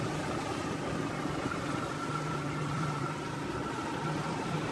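Boat engine running steadily at trolling speed, an even hum with a low drone and a fainter higher whine, over a haze of wind and water noise.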